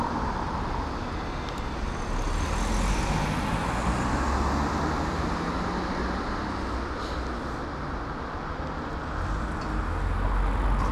Rechts der Wertach, Augsburg, Germany - Traffic in Augsburg
some traffic noises